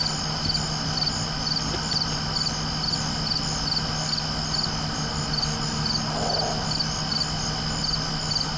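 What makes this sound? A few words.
cricket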